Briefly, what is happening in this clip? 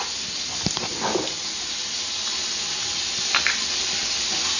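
Kitchen tap running steadily into a stainless-steel sink, an even rushing hiss, left running until the water comes through hot.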